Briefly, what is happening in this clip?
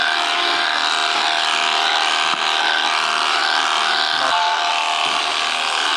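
Electric sheep-shearing handpiece running steadily, its cutter clipping through thick, matted fleece.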